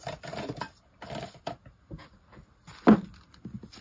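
Paper and card rustling and light handling on a craft mat, then one sharp knock about three seconds in as a clear acrylic block is set down on a freshly glued paper piece to press it flat, followed by a few faint taps.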